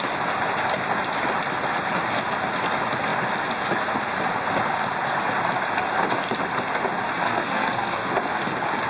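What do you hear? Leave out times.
Hailstorm: hail and heavy rain falling hard on cars and the hail-covered ground, a loud, steady, dense hiss with no let-up.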